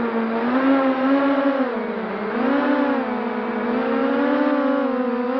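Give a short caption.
FPV quadcopter's motors and propellers whining steadily.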